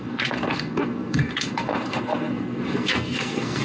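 White plastic parts of a LIFX Beam light kit (power plug and connector pieces) clicking and knocking as they are handled, with a dull thud about one and a half seconds in and a sharper click about three seconds in.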